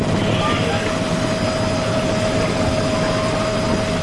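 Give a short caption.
Water of a small rocky stream rushing over stones, a steady noise that fades gradually. A thin steady tone runs beneath it.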